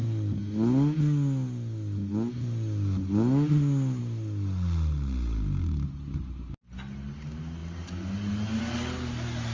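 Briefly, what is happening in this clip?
Toyota Etios fitted with an aftermarket full exhaust system and header, loud, revved in a series of quick blips at standstill, each one rising and falling in pitch. After a brief break the car pulls away, the exhaust note rising under acceleration, dropping.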